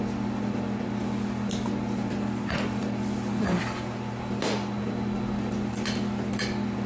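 French fries being picked off a plate and eaten by hand: a few sharp clicks and taps, the loudest about two and a half, three and a half and four and a half seconds in, over a steady low hum.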